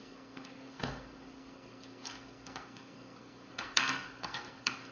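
Sharp plastic clicks and knocks from handling and prying at the parts of a New Bright RC toy car while removing its back wheels: one loud click about a third of half a second in, a few scattered ones, and a quick cluster around four seconds in. A steady low hum runs underneath.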